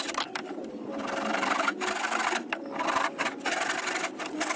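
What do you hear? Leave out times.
Hand saw cutting a piece of scrap 2x2 wood, in runs of quick back-and-forth strokes broken by short pauses.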